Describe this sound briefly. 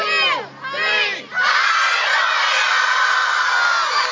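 A large crowd of schoolchildren shouting together on a count of three.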